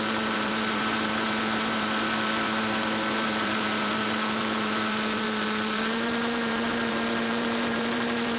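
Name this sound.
RC plane motor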